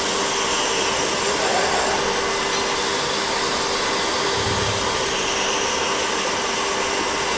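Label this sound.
background noise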